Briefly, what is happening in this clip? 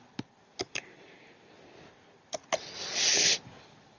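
Scattered light clicks and taps, typical of a laptop's keys or trackpad being pressed to wake it from sleep.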